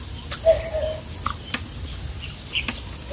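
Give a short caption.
Eating with bare hands: scattered small clicks and smacks of chewing and finger-licking.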